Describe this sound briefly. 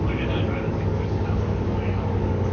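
Cabin sound of a Mercedes-Benz O530 Citaro bus under way, its OM906hLA diesel engine and Voith automatic gearbox giving a steady drone. The drone steps and bends in pitch a few times as the bus changes speed, with passengers talking over it.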